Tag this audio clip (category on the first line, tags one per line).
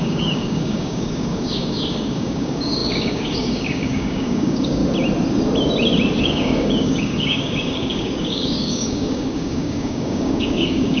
Soundscapes > Nature
data-to-sound
phenological-recording
natural-soundscape
soundscape
field-recording
raspberry-pi
weather-data
Dendrophone
sound-installation
nature
artistic-intervention
modified-soundscape
alice-holt-forest